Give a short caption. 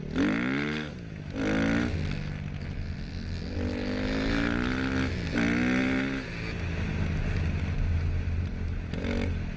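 Dirt bike engine being ridden on a dirt track, its pitch rising and falling as the throttle opens and closes.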